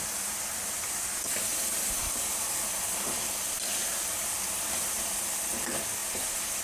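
Chicken, onions and tomatoes sizzling in an aluminium karahi while a metal spoon stirs in ground spices, with three sharp knocks of the spoon against the pan.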